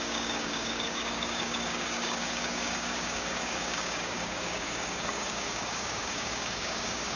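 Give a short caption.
1939 Case threshing machine running steadily on belt power, with the 1952 Case LA tractor's engine pulling it under load.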